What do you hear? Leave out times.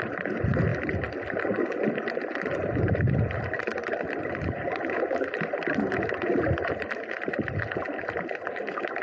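Water sloshing and gurgling close to the camera, with many scattered sharp clicks and irregular low thumps.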